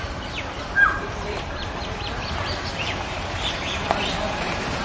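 Birds chirping in short, high, downward-sliding notes, with two louder sharp calls about a second apart near the start and a single click about four seconds in.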